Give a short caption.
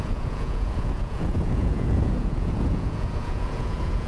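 Steady wind rush and buffeting on the microphone of a moving motorcycle, over its engine and tyre noise, with surges in the low rumble.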